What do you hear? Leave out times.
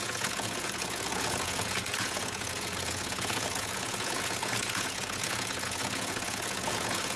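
Addi Express circular knitting machine running continuously, its plastic needles clattering steadily as the carriage goes round.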